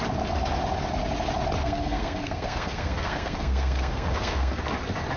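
Melting snow dripping and trickling off roofs onto the street, with loud low rumbling bumps on the microphone, the strongest about three and a half seconds in and near the end.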